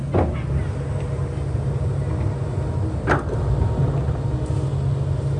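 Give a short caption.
Kobelco excavator's diesel engine running steadily under load.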